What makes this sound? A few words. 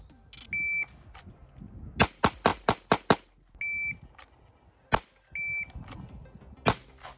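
pistol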